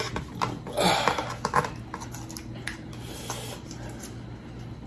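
Small clicks, taps and scrapes of a metal spoon and a crisp tostada being handled, busiest in the first two seconds, with a louder cluster about a second in, over a low steady hum.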